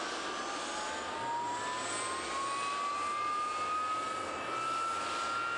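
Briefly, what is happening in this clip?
Rolls-Royce Pegasus turbofan of an AV-8B Harrier II Plus starting up: several whining tones rise steadily in pitch over a growing rush as the engine spools up.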